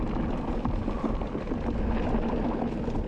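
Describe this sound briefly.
Riding noise from an electric mountain bike on the move: wind rushing over the camera's microphone, with tyre rumble and small rattles from the bike.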